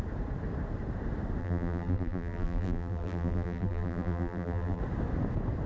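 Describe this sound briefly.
Wind buffeting the microphone of a hood-mounted camera, over the low rumble of a vehicle driving along a gravel dirt road.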